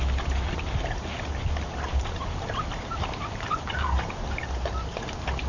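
West Siberian Laika puppies giving faint, short squeaks and whimpers while they play, a few in the middle and a couple more near the end, over a low rumble.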